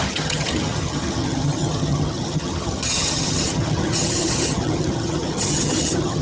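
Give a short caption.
A Krylon Fusion aerosol spray-paint can.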